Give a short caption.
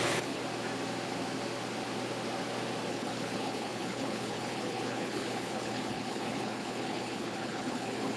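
Steady hum of machine-shop machinery, CNC machining centres running.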